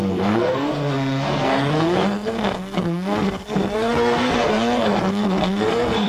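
Rally car engine revving, its pitch rising and falling over and over, with a brief high squeal falling in pitch near the end.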